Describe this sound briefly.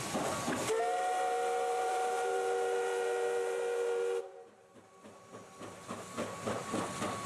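P36 steam locomotive working hard past at speed, its exhaust beats and steam hiss loud.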